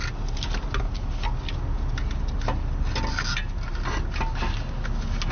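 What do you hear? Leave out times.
Irregular metallic clinks and knocks as the EGR cooler and its fittings are worked loose by hand off a Cummins ISB diesel engine, a few clinks ringing briefly, over a steady low rumble.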